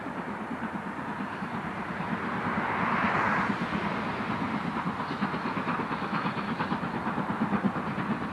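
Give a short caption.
Steam tank locomotive passing with its train: the steady run of the engine's exhaust and the rumble and clatter of wheels on the track, swelling in loudness several times.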